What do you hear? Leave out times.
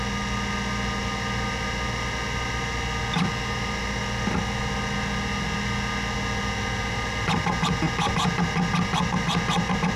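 Hitachi DK505-2 26 MB stepper-motor hard drive spinning with a steady whine.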